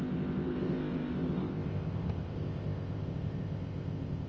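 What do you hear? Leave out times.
2021 Yamaha MT-07's parallel-twin engine through its stock exhaust, heard from the rider's seat.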